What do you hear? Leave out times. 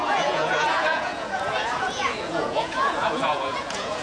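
Overlapping chatter and calls of many young voices, spectators and players, with no single clear speaker.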